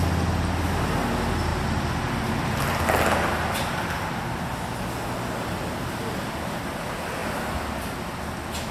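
Betts vertical turret lathe running with its large table turning: a steady low machine hum and rumble, with a broad swell about three seconds in, slowly getting quieter.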